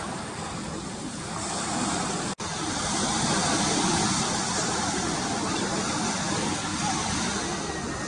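Surf washing onto the beach and rushing water, a steady noisy wash with a few faint gull calls over it; the sound breaks off for an instant about two seconds in.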